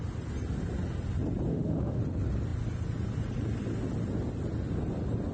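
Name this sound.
motorcycle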